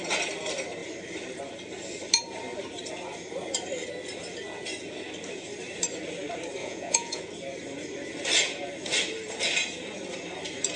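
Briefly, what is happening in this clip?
Cutlery and dishes clinking at a meal table.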